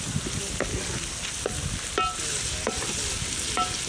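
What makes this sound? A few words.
frying food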